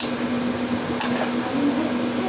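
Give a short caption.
Computer mouse clicking.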